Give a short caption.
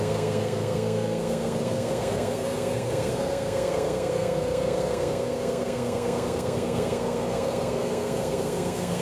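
Ski boat's engine running steadily at towing speed, with the rush of water and wake.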